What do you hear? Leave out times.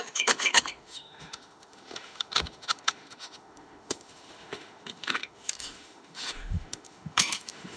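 Irregular metallic clinks and light knocks from hand tools and materials being handled.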